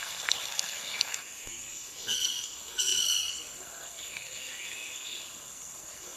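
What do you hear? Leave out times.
Steady insect buzz with birds chirping.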